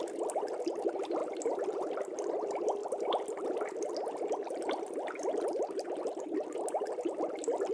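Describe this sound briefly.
Aquarium water bubbling steadily, a dense, even stream of small bubbles.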